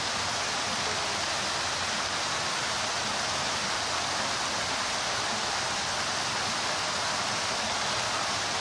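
Water from Chicago's Buckingham Fountain, its jets falling and splashing into the basin: a steady rush of water.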